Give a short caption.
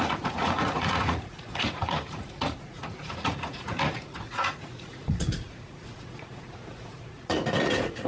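A screwdriver working the screws of the CPU heatsink and fan in a Dell OptiPlex 7050, with irregular clicks, metal clinks and rattles.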